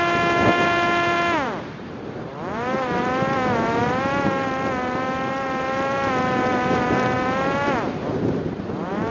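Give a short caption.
Parrot Disco fixed-wing drone's electric pusher propeller buzzing, its pitch rising and falling repeatedly with the throttle.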